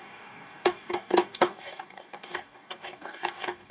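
Hand screwdriver driving a screw into a plastic project-box panel: a run of small clicks and knocks starting about half a second in, loudest over the next second, then lighter ticks.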